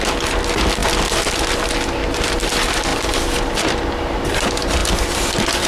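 Thin clear plastic bag around a jersey crinkling as it is handled, a quick scatter of crackles.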